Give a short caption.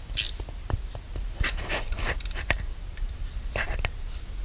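Socket ratchet clicking in short runs as the bolts of a pump's plug cover plate are run down, with a low steady hum underneath.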